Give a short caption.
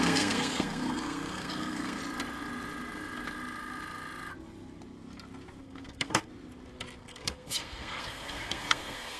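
Single-seater racing car's engine running as the car rolls to a stop.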